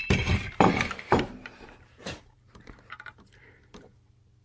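Hard parts of a power supply being handled on a workbench: a quick run of clinks and knocks in the first second and a half, one more sharp knock a little after two seconds, then lighter, scattered taps.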